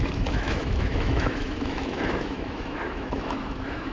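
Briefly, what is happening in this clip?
Enduro mountain bike riding fast down a rocky dirt trail: tyres rolling and crunching over dirt and stones, with the bike knocking and rattling over bumps. Long stretches of heavy wind rumble on the microphone come and go.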